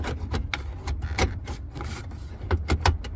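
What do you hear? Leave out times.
Repeated sharp plastic clicks and knocks as an aftermarket car radio head unit is pushed and wiggled into the dashboard opening of a 1995 Honda Acty kei truck, over a low steady rumble.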